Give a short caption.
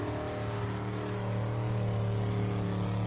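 Loud engines of modified Ford mud trucks under hard throttle, the engine note changing several times as one truck gives way to the next.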